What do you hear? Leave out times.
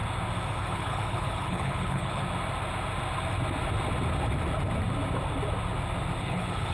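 Steady low engine-like hum, muffled as heard underwater, swelling and easing slightly in loudness.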